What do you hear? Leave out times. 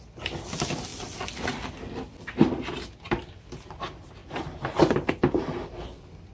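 Soft Smooth-On Flex Foam-iT 15 urethane foam casting being peeled out of a silicone rubber mold by gloved hands: irregular sticky crackling and rubbery rustling as the foam pulls free, with a few sharper clicks.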